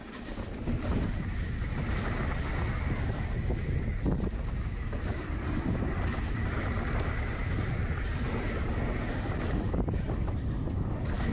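Wind buffeting the on-bike camera microphone as a mountain bike rides down a dirt jump line, with low tyre rumble and a few knocks of the bike over bumps. It gets louder about a second in as speed builds.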